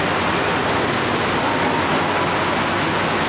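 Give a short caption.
A steady, even hiss of background noise with no distinct sounds standing out.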